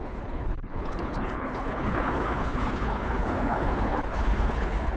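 Airbus A380-861's four Engine Alliance GP7200 turbofans running at takeoff power on the takeoff roll: loud, steady jet noise over a deep rumble.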